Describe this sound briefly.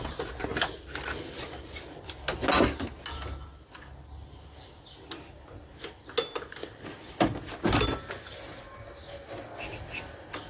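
Scattered clicks, taps and light rubbing as hands work a small tool around the power steering pump's belt and pulley in a car engine bay.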